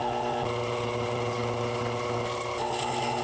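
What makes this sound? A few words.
metal lathe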